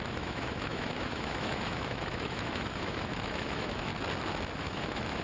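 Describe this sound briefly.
Steady rush of air streaming over a glider's canopy in flight, heard from inside the cockpit as an even, unbroken noise.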